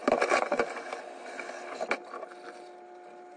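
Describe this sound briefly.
Dishes and cutlery being hand-washed in a kitchen sink: irregular clinks, knocks and clatters, with a faint steady hum underneath.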